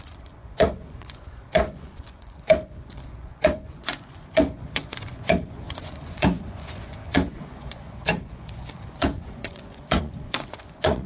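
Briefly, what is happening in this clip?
Sledgehammer striking steel bull pins driven into drilled holes in a boulder: sharp metallic clinks with a short ring. Two scattered blows come first.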